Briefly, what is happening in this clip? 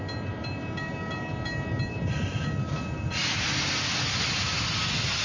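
Train rolling in with a low rumble and a steady high tone over it.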